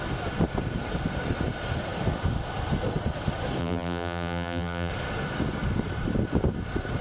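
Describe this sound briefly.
Loud, steady low rumbling noise with a faint steady high tone running through it.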